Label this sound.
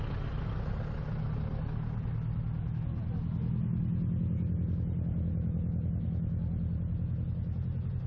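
minibus engine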